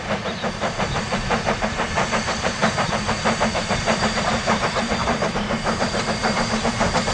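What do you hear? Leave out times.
Narrow-gauge steam locomotive working a passenger train, its exhaust chuffing in a quick, even rhythm that grows steadily louder as it approaches.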